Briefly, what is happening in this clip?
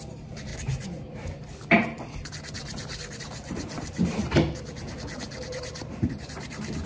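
Emery board rubbing back and forth across fingernails as they are filed down, a steady quiet scraping.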